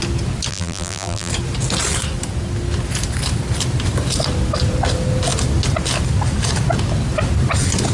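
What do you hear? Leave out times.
Wind buffeting the microphone in a steady low rumble with crackling gusts.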